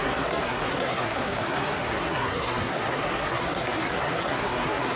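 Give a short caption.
Steady rain falling on a garden: an even hiss of rain with scattered drop ticks.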